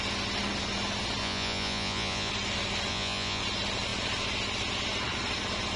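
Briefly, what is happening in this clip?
Vertical band sawmill running steadily, its blade ripping lengthwise through a large wadang log over the constant hum of the mill's drive.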